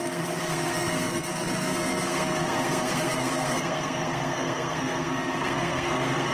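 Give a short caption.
Metal lathe running with a twist drill, held in a collet chuck in the tailstock, drilling through a nut blank turning in the four-jaw chuck.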